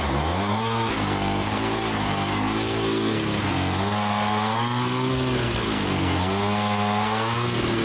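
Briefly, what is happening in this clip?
Old two-stroke chainsaw sawing through a log, its engine pitch repeatedly dropping under load and climbing again.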